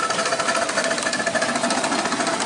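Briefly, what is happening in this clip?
A miniature railway locomotive hauling its passenger cars runs closer, with a rapid mechanical clatter and many clicks from the wheels and running gear.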